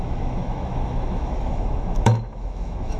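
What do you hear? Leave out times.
City street traffic on wet pavement: a steady low rumble of passing cars.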